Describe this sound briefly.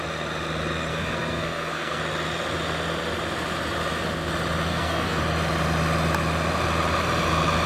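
Diesel tractor engine running steadily under load as the tractor churns through a flooded, muddy rice paddy with a rotary tiller.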